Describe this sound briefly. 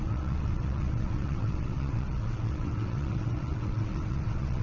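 Boat engines running steadily at low speed, a continuous low rumble.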